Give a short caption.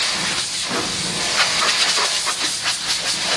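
Compressed-air blow gun hissing in repeated blasts of varying strength, blowing leftover powder coating off a powder centre's sieve and out of its hopper during a colour change.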